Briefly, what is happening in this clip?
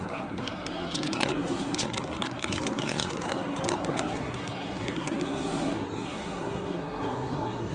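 Waterfowl calling over a steady outdoor lake background.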